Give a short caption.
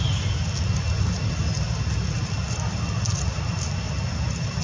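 Steady outdoor background: a constant low rumble under a thin, high insect drone, with a few sharp clicks.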